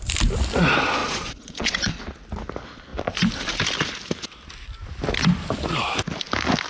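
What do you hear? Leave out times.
Boots crunching through snow and pushing through brush, with dry twigs and branches snapping in irregular sharp cracks.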